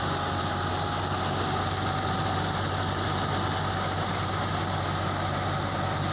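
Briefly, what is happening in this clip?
Super 75 sugar cane harvester's engine running steadily with a constant hum while the machine cuts and feeds standing cane stalks, a steady hiss of machinery and crop sitting over the engine note.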